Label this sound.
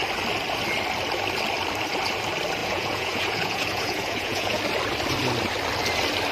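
stream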